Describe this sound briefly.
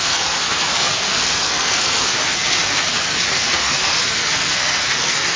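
Torrential cloudburst rain pouring onto a flooded paved lot: a dense, steady hiss of drops splashing into standing water, unbroken throughout.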